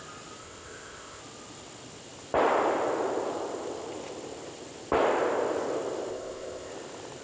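Two gunshots about two and a half seconds apart, each echoing through the woods and dying away over a couple of seconds: a hunter shooting a coyote.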